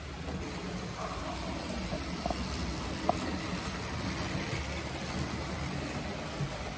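Rivarossi HO-scale model steam locomotive (a Southern Mikado) running with a train of coaches: a steady motor whir and wheel rumble on the track, the motor noise the owner calls usual for Rivarossi. A single sharp click about three seconds in.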